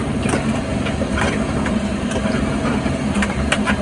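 Vehicle engine running steadily, heard from inside the cab as it climbs a steep dirt track, with irregular sharp clicks and knocks every so often.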